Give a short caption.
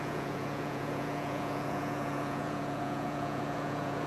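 Sonalika 60 RX tractor's diesel engine running at a steady speed under the load of the forage chopper it drives.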